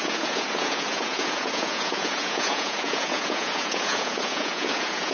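Heavy rain falling on the roof: a steady hiss with many separate drop hits.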